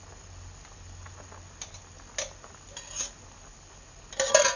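A spoon clinking and scraping against a bowl as an egg mixture is scraped out into a frying pan. There are a few scattered clinks, then a loud cluster of clinks and scraping near the end.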